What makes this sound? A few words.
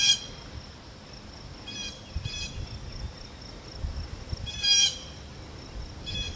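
bird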